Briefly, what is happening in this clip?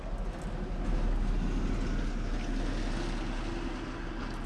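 A vehicle passing on the road outside.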